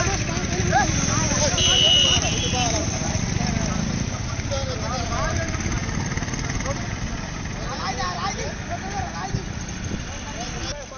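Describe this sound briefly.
Several men's voices talking in the background over a steady low rumble.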